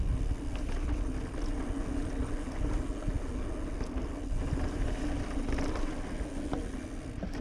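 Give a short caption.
Mountain bike descending a dirt trail at speed: tyres rolling over dirt and wind rushing over the microphone, with a steady buzz that breaks off briefly a few times.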